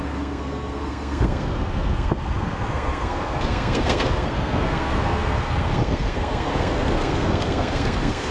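A car engine running, with wind rumbling on the microphone; the steady hum gives way to a rougher, uneven rumble about a second in.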